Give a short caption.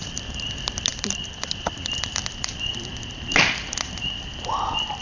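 Wood fire crackling and popping in irregular sharp snaps.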